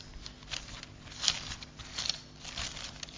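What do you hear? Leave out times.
Thin Bible pages being leafed through close to a lectern microphone: a series of short, irregular paper rustles and crinkles while a passage is searched for.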